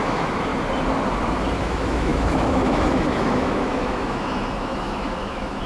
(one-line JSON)
{"title": "學進路, 五結鄉二結村 - Near the railroad tracks", "date": "2014-07-31 18:12:00", "description": "At railroad crossing, Near the railroad tracks, Traffic Sound, Trains traveling through\nZoom H6 MS+ Rode NT4", "latitude": "24.70", "longitude": "121.77", "altitude": "9", "timezone": "Asia/Taipei"}